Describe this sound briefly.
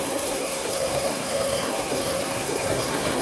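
Dyson DC14 upright vacuum cleaner running steadily with a constant motor whine as it sucks up fine dirt and fluff from concrete, with a few sharp clicks of grit being drawn through the cleaner head.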